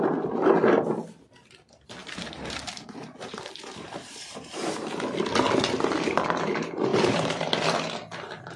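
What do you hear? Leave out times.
Small plastic toy animals and toy chairs rattling and clattering as they are shaken out of a cardboard box and pushed about on a table, in several bursts with short pauses between.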